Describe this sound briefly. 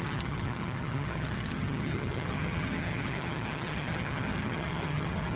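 Jet airliner engines running loud and steady.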